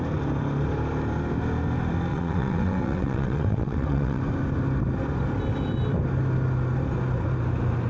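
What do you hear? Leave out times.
Kawasaki Bajaj Rouser 200NS motorcycle's single-cylinder engine running steadily while riding at city speed, with wind and road noise over the microphone.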